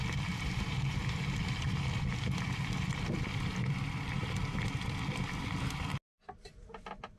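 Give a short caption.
Wood fire burning in a small wood stove's firebox: a steady rush with frequent sharp crackles and pops. A steady hum comes before it, and after a sudden cut it gives way to a few light clicks of a fork on a plate.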